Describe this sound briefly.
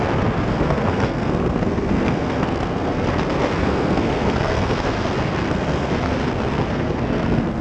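Wind rushing over the microphone at riding speed, over the faint, steady note of a Yamaha R1's inline-four engine cruising.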